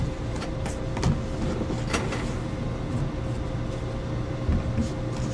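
Curved Bowman baseball cards being handled: faint, soft clicks and snaps as cards are flipped through and laid on piles, over a faint steady hum.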